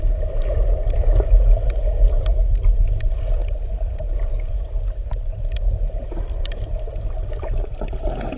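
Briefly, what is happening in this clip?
Underwater ambience heard through a camera held under the sea: a muffled, steady water rush with a low rumble and scattered sharp clicks.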